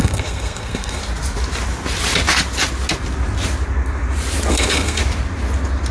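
Footsteps on a concrete floor: a few sharp scuffs and clicks, bunched about a third of the way in and again a little past halfway, over a steady low rumble from handling the camera.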